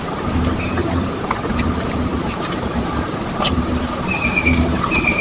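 Steady, high-pitched insect drone from crickets or cicadas, with a few faint knocks of bamboo firewood being handled.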